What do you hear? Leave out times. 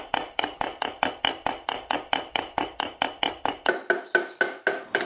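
Metal end cover of a wind-turbine generator being tapped into place with a hammer.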